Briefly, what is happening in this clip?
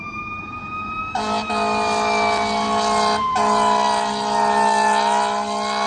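Fire engine siren wailing, its pitch rising and falling in long glides.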